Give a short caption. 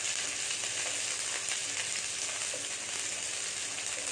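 Chopped onion sizzling steadily in hot sunflower oil in a non-stick kadai.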